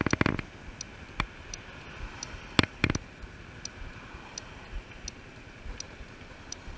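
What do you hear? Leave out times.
Honda Cross Cub 110 standing at a junction at a faint idle.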